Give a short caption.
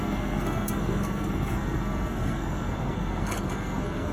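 Tow truck engine idling steadily, with a few sharp metallic clicks as the wheel-lift strap and its hook hardware are handled and fitted around a car tyre.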